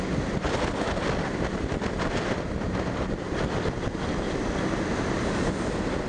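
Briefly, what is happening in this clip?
Motorcycle cruising at highway speed: a steady engine drone under heavy wind rush over the microphone.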